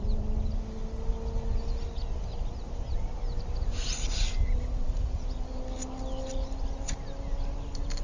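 Wind rumbling on the microphone while small birds of the dawn chorus chirp faintly. A brief rustle comes about three and a half seconds in, then a few light clicks as a backpacking gas stove is handled.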